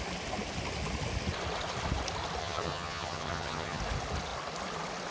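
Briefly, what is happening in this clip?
Shallow river rushing over rocks: a steady wash of flowing water.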